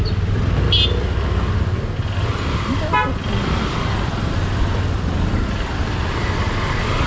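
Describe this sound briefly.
Motorcycle engine running at low speed under street noise, with vehicle horns honking in short bursts.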